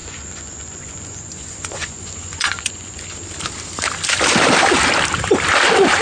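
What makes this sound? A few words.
water splashing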